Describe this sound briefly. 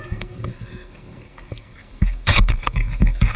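Wind and tyre rumble of a bicycle-wheeled gravity derby car rolling fast down a paved road.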